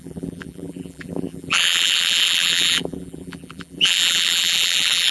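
Black-winged kite at the nest giving two long, rasping screeches, each just over a second and about two seconds apart, over a faint low rustling.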